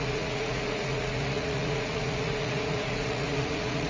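Steady room hum with an even hiss and a few constant tones in it, unchanging throughout.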